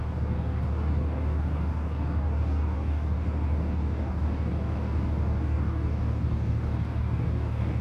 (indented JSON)
{
  "title": "Marolles-sur-Seine, France - Boat",
  "date": "2016-12-28 15:20:00",
  "description": "A small boat called the Tigris is passing by on the Seine river.",
  "latitude": "48.39",
  "longitude": "3.05",
  "altitude": "51",
  "timezone": "GMT+1"
}